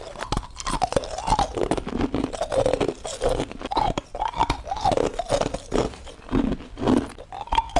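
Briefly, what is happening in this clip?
Close-miked biting and chewing of hard frozen ice: a continuous run of dense, crisp crunches mixed with short squeaks as the dry ice is crushed between the teeth.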